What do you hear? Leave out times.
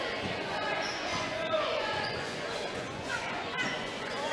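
Basketball dribbled on a hardwood gym floor during live play, with players and spectators calling out in the echoing gym. Short, high squeaks are scattered throughout.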